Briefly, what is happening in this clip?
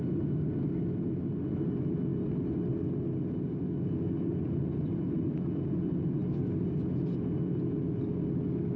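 Steady cabin noise of a Boeing 737 jet airliner in flight, the rush of its engines and airflow heard from a window seat over the wing, loud and unbroken.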